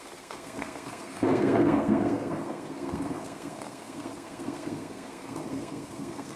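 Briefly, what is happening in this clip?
Thunderstorm: steady heavy rain falling throughout.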